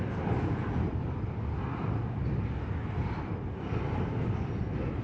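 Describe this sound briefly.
Double-stack intermodal freight train rolling across a steel truss railway bridge: a steady low rumble of the cars and wheels that holds throughout.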